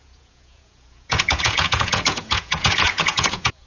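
A rapid run of sharp clicks like typing on a keyboard, starting about a second in and stopping abruptly after about two and a half seconds, over a faint low hum.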